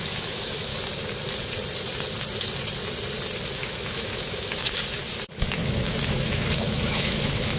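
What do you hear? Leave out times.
Fried eggs and salmon sizzling steadily on a hot black iron griddle pan, with small crackles and pops.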